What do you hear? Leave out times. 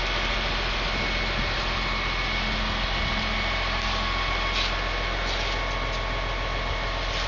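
An engine idling steadily, with a low hum and a faint high whine.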